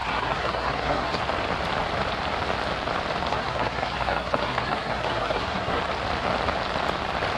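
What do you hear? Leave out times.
Heavy rain falling steadily, an even, dense hiss of drops with no thunder.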